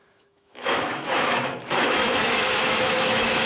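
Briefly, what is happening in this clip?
Electric drill running a hole saw through the steel plate of a bulldozer's front guard.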